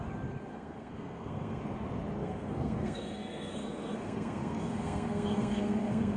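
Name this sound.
road vehicle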